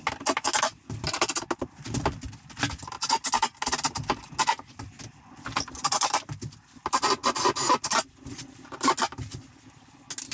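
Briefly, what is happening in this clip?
A large QuickDeck wood-composite ceiling panel is carried and fitted against the ceiling battens, with scraping, knocking and rattling as it goes.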